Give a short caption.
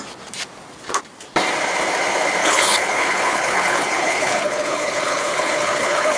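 Mill-drill spindle drilling into a metal bar.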